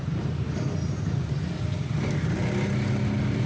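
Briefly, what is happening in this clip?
Auto-rickshaw engine running steadily, heard from inside the open three-wheeler amid traffic noise.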